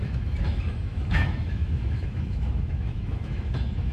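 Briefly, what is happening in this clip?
Freight train of open gondola wagons rolling past close by: a steady low rumble of wheels on rail with a run of clicks and knocks as the wheels cross rail joints.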